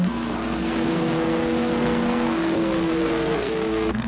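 AM CB radio on channel 27 (27.025 MHz) in the Icom IC-7300 receiver's audio: steady static hiss with several steady whistling tones from overlapping carriers, heterodynes of more than one station keyed on the channel at once. The tones change pitch about a third of a second in and again near the end, and one slides down slightly partway through.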